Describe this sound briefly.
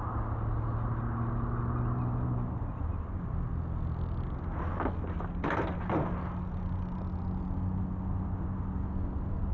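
BMX bike riding a concrete skate park ramp: tyre roll swelling and fading as it passes.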